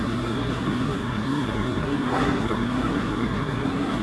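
Steady low hum with a layer of hiss: the background noise of an old home video recording, with no voices.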